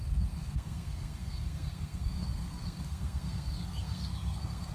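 Outdoor ambience: an uneven low rumble of wind on the microphone, a thin steady high whine, and a few brief chirps about four seconds in.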